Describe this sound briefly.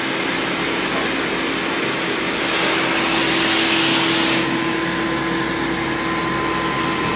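Healthdyne Quantum PSV pressure-support ventilator running.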